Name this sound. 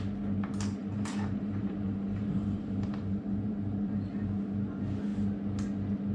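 helmet mount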